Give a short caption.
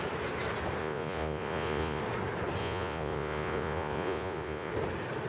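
Freight train of tank cars rolling past at speed. The wheels clack steadily over the rail joints in a continuous rumble.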